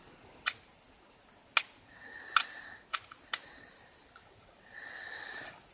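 A few sharp clicks: three about a second apart, then two fainter ones in quick succession.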